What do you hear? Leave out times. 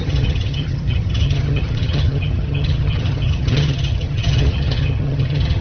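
Inside a bus.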